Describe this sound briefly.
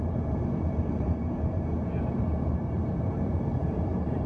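Steady cabin noise inside an Embraer 145 regional jet on final approach: a loud, even rumble from its two rear-mounted turbofans and from air rushing past the airframe, with the flaps extended for landing.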